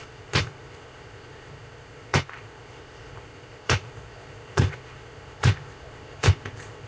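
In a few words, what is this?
blade chopping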